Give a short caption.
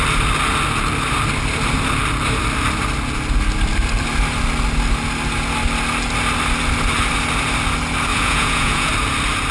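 Quad ATV engine running as it is ridden over a rough dirt track, its pitch rising and falling with the throttle several times. There are occasional short knocks from the bumps.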